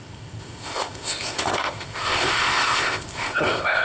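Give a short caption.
Handheld circular saw cutting through a wooden board.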